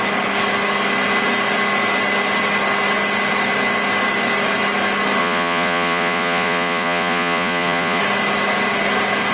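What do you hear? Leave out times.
Recorded vacuum cleaner motor hum mixed with added white noise: a steady, unbroken hiss with a few constant humming and whining tones, never changing.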